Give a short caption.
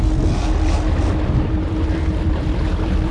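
A sport-fishing boat's engine running, with water rushing and splashing beside the hull and wind buffeting the microphone.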